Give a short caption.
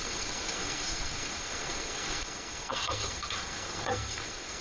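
Cooking sounds: metal utensils clinking, knocking and scraping against pots and dishes, over a steady sizzling hiss.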